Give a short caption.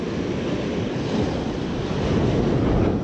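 Ocean surf surging against a rocky seawall, with wind buffeting the microphone.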